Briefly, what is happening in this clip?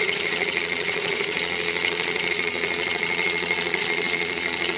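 Small battery-powered DC motor spinning a washing machine motor through a rubber belt, a steady whine with a lower hum.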